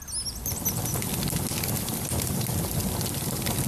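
Campfire crackling over a steady low rumble, with a few sharp pops from the burning wood. A bird chirps a few times near the start.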